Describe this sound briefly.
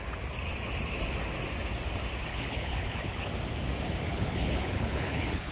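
Surf washing onto a sand-and-pebble beach.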